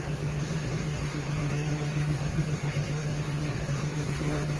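A JCB digger's diesel engine idling steadily, with an even low hum.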